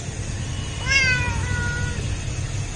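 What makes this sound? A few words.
cat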